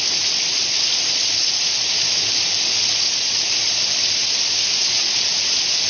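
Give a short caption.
Torrential rain pouring down, a dense, steady hiss.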